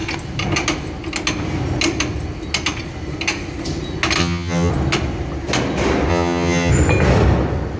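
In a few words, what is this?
metal knocking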